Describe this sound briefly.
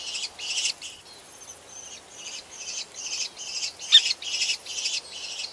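Common kestrels calling.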